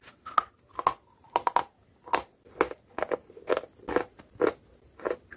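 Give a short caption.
A person biting and chewing sticks of stationery chalk close to the microphone.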